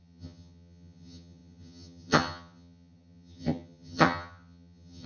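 Kitchen knife cutting fresh ginger root on a wooden cutting board: a handful of separate sharp chops at uneven intervals, the loudest about halfway through and near the end.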